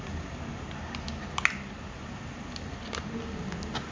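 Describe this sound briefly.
Clicks and rattles of a W999 flip phone's back cover and battery being pried off and handled: single sharp clicks now and then.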